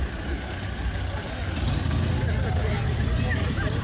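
Volkswagen Golf Mk7 driving slowly past at low revs, its engine and exhaust a low rumble that gets louder about halfway through as the car comes close. Crowd chatter goes on around it.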